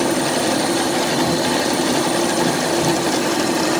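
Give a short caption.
Power tool spinning a rotary cutter into the cast-iron combustion chamber of a Ford Kent cylinder head, cutting metal away to reshape the chamber.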